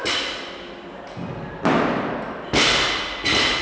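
Loaded barbell with rubber bumper plates dropped on a rubber gym floor: a heavy thud, then a couple of smaller bounces, with the steel bar ringing after them. A lighter knock comes just before, about a third of a second in.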